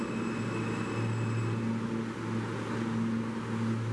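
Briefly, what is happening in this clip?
Steady low rumble and hum of a New York City subway station.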